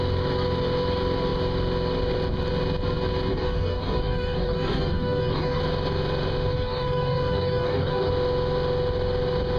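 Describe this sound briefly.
Boat engine running steadily with the boat under way: an even drone with a constant hum in it.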